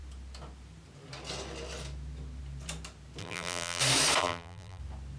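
Knitting machine carriage pushed across the needle bed, a rasping slide. It is loudest about three and a half seconds in and ends with a sharp clack.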